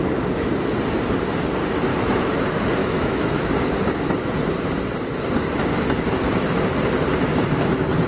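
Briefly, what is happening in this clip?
A train of retired R42 subway cars passing on the elevated express track.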